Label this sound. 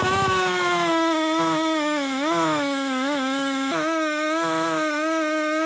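chainsaw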